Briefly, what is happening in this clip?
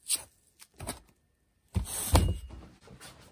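Handling noises as a drill fitted with a hole saw is set down on a block of foam: a few light ticks and knocks.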